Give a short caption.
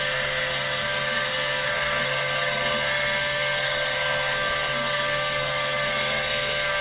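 Seagate ST-412 10 MB full-height MFM hard drive running steadily under a random-access seek test, its stepper-driven heads seeking continuously over the whine of a noisy, worn spindle.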